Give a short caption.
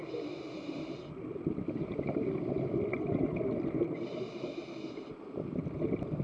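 Scuba diver breathing through a regulator underwater.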